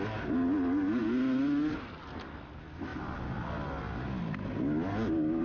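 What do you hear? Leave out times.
Dirt bike engine revving up and down as it is ridden hard on a rough trail.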